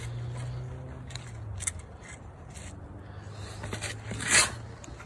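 Steel shovel blade driven into wet, rain-softened garden soil, giving a few light ticks and then one short, loud scrape about four seconds in.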